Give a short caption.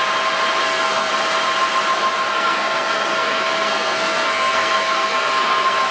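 Jet airliner engines running steadily: a rushing noise with a whine of several steady tones on top.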